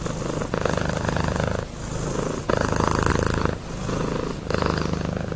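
Domestic cat purring close to the microphone, a steady rhythmic purr that swells and dips with each breath in and out, about a second per breath.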